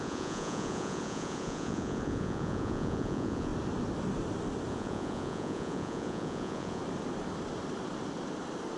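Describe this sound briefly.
Steady wash of surf breaking and running up the beach, mixed with wind buffeting the microphone.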